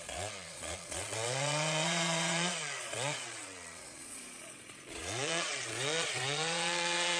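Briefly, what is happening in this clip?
Large two-stroke chainsaw throttled up and down in repeated bursts: several quick blips.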